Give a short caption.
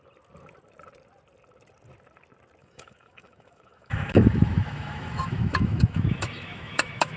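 Cooking sounds from a pot of broth on a wood fire: metal clinks and liquid splashing and pouring as chicken pieces are added to the pot.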